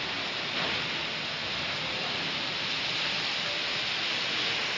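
Torrential rain pouring onto concrete rooftops and flooded ground: a loud, steady hiss of a heavy downpour.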